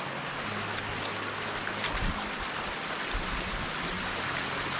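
Small rocky mountain creek running over stones, a steady rush of water, with a couple of brief low thumps about two and three and a half seconds in.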